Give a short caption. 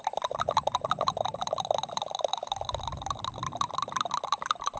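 ASMR mouth sounds made right at the microphone: fast wet clicking and smacking of lips and tongue.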